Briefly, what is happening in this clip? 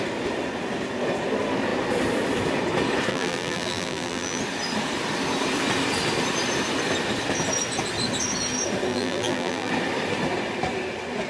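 Corail passenger coaches rolling past close by, a steady rumble of wheels on rail.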